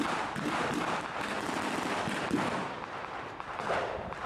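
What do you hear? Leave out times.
Battle-reenactment gunfire with blank rounds: scattered rifle shots and machine-gun bursts, coming irregularly throughout.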